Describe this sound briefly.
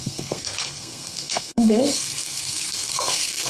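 Sliced shallots drop into hot oil in a non-stick pan and fry, sizzling, while a wooden spatula stirs and scrapes them with scattered clicks.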